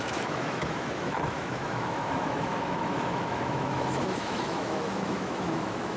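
A small boat's engine running steadily under wind and water noise, with two sharp knocks about a second and a second in.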